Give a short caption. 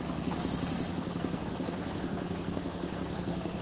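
Band sawmill's engine running steadily at a constant speed, the saw turning between cuts.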